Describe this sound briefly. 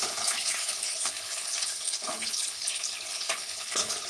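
Manchurian balls deep-frying in hot oil in a metal kadhai: a steady sizzle, with a few sharp clinks of the metal spatula against the pan as the fried balls are lifted out.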